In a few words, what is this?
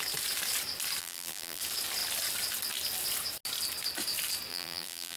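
mud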